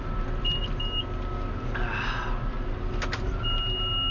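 Tractor engine running steadily under load while the round baler's in-cab monitor beeps: two short beeps about a second in, then one long beep starting past three and a half seconds. The alarm comes from a broken net-wrap sensor on the baler that falsely reports the net. A brief rustle and a couple of clicks fall in between.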